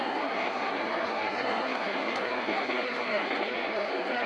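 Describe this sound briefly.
O scale model train running along its track, heard from a car riding in the train: a steady rolling noise from the wheels and motor with faint, evenly spaced ticks.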